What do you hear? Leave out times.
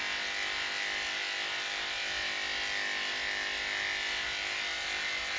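Electric dog grooming clippers fitted with a number 7 blade, running with a steady hum as they clip a poodle's coat.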